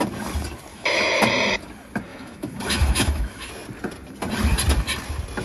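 Irbis Tungus snowmobile engine being cranked once, a brief whirring turn-over of under a second that does not catch: a no-start that turned out to be a spark plug lead come off its plug. A few dull low thumps follow.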